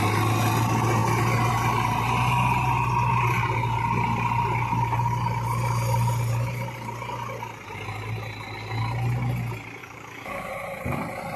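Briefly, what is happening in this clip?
Diesel engine of a JCB 3DX backhoe loader running as it drives over soft ground.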